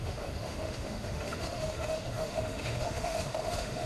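Hot water poured in a thin stream from a cast-iron kettle into a glass tea pitcher through a metal strainer: a steady trickling splash that holds throughout. Beneath it runs a steady hiss and a faint high chirp repeating about three times a second.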